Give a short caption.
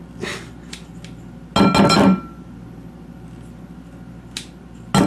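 Kitchen scissors snipping through raw bacon: quick runs of sharp metallic clicks with a ringing note.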